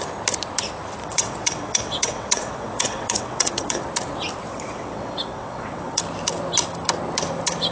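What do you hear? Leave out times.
Spyderco Paramilitary 2 folding knife with an S30V blade hacking into the edge of a wooden board.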